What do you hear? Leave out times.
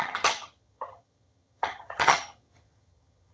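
Wooden PERTRA number tiles being set one by one into a wooden insert frame: irregular hard wooden clacks and knocks, often two or three in quick succession.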